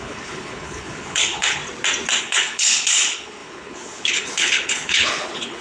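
Sharp metal clinks, about six in quick succession, of a hand grater and spoon knocking against a stainless steel bowl, then a few strokes of a spoon scraping around the bowl as semolina batter is stirred.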